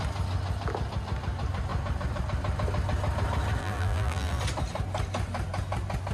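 Công nông farm truck's diesel engine running with a steady low hum and rapid, regular knocking. The knocks grow sharper and more distinct about four seconds in.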